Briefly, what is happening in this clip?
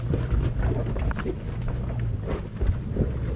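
Nissan Pathfinder R51's engine running at low revs as the 4x4 crawls over a rocky track, with tyres crunching on stones and many scattered knocks and clatters.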